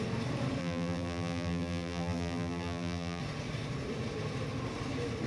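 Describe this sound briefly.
Indistinct murmur of people's voices over a steady hum and low rumble, with no clear words.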